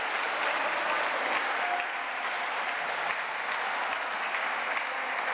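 Applause: many hands clapping steadily.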